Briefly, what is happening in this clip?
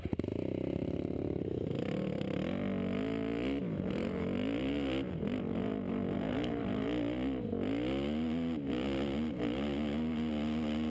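Yamaha sport ATV engine under hard riding, its pitch climbing and dropping again and again as the throttle is opened and backed off.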